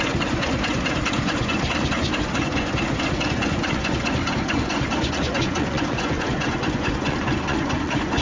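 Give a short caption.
Vintage tractor engine idling, a steady run of regular knocks.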